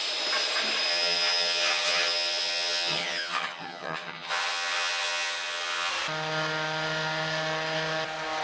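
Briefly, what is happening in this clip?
Metal bar clamps knocking and clanking as they are handled on glued red cedar slats.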